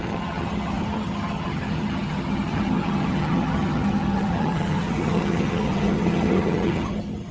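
Candy GrandO Plus front-loading washing machine spinning its drum at a steady speed, with a steady motor hum under a whooshing rush. About six and a half seconds in, the higher whooshing drops away abruptly while the hum carries on.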